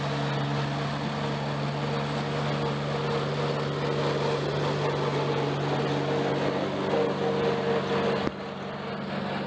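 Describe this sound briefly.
International Harvester Cub Lo Boy tractor engine running steadily while plowing snow.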